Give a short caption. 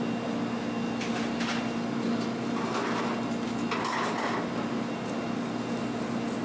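Steady hum of commercial kitchen equipment, with scattered light clinks and knocks of utensils and trays.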